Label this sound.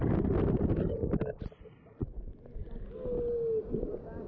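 waterfall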